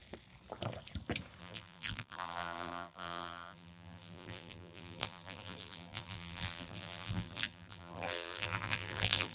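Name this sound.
beer pouring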